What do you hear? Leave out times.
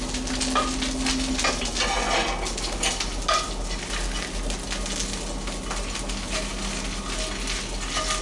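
Hot oil sizzling and crackling in a frying pan with a grilled mackerel fillet, with a wooden spatula scraping and knocking against the pan a few times.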